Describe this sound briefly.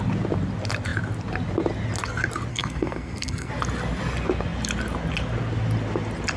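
Close-up biting and chewing of baked red clay pot pieces coated in wet red clay paste, with scattered sharp crunches and clicks.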